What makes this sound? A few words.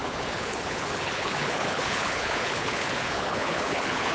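ocean waves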